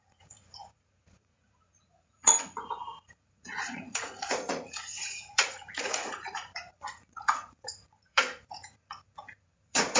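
A spoon stirring chicken curry in a metal pressure cooker pot, giving irregular scrapes and clinks against the pot's side along with liquid sloshing. A few sharper, louder clinks come near the end.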